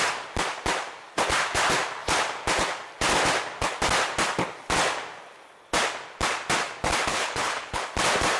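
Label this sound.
firecracker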